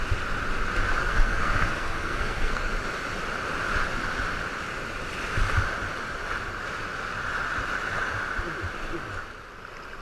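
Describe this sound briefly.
Whitewater rapids rushing around a kayak at close range, with irregular splashes as the boat runs through the waves.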